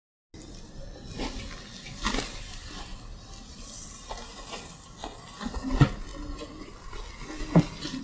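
Chicken sizzling faintly on a charcoal grill, starting after about a second of silence, with scattered light clicks and knocks.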